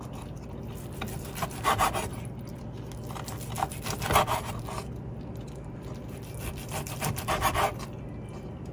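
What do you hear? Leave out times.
Cleaver slicing through a seared steak on a wooden cutting board.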